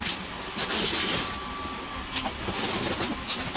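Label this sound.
box unpacking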